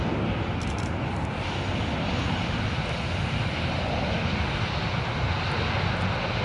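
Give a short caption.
Boeing 737-800's CFM56 jet engines running steadily as the airliner rolls along the ground after landing, a low, even roar that grows slightly louder.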